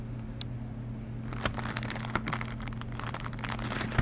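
Clear plastic product packaging crinkling as it is handled right next to the microphone: a quick, irregular run of crackles starting about one and a half seconds in, over a steady low electrical hum.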